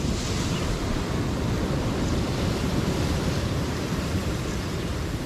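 Wind buffeting the microphone in a rough, fluctuating rumble, over the steady wash of surf breaking against rocks.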